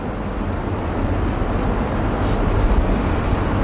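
A steady low rumbling noise that grows slightly louder in the second half.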